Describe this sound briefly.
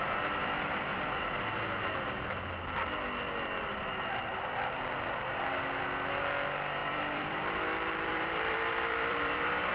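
BMW E46 M3's straight-six engine under way, heard from inside the cabin over steady road and wind noise.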